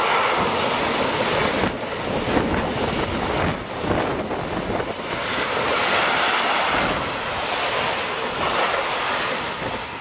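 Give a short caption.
An SNCF BB 26000 'Sybic' electric locomotive hauling an alumina freight train past at close range.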